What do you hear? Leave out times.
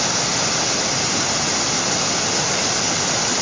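Steady, even outdoor hiss with no distinct events.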